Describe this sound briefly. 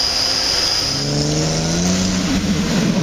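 Off-road 4x4 engines revving, the pitch repeatedly climbing and dropping with the throttle.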